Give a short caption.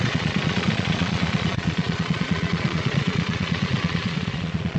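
Motorcycle engine idling with an even, fast low pulse.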